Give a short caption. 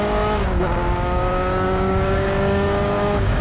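Dallara Formula 3 car's Alfa Romeo four-cylinder racing engine at full throttle, heard from the cockpit.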